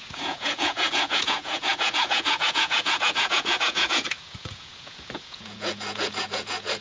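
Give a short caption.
Hand saw cutting through a bark-on wooden pole with quick, even back-and-forth strokes.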